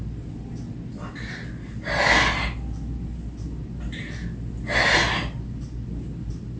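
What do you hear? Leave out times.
A woman breathing hard through a set of crunches: a short breath in.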